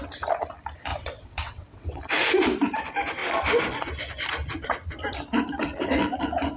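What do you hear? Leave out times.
Two people eating soft fried eggs by hand: irregular, faint wet chewing and lip-smacking sounds.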